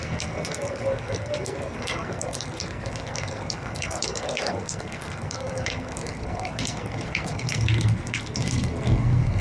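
Rain dripping onto a wet concrete rooftop: scattered, irregular sharp ticks of single drops over a faint steady hiss.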